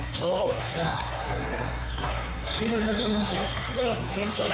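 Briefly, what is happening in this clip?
Table tennis rallies: ping-pong balls clicking against paddles and table tops at irregular intervals, over background voices talking and a steady low hum.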